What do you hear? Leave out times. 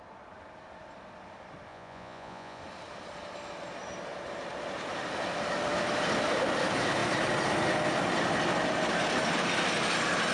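Diesel locomotive hauling tank wagons comes closer and passes at close range.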